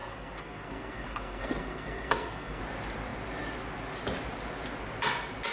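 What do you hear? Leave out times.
Hammer blows on a steel drift set against a wheel bearing in a moped's wheel hub, driving the old bearing out. The blows are sharp and metallic with a slight ring, coming in short bursts of a few strikes with pauses between.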